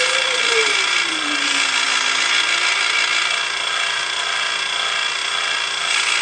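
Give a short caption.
Sabre bandsaw running steadily and cutting plywood, the motor and blade hum mixed with the sawing of the blade through the wood.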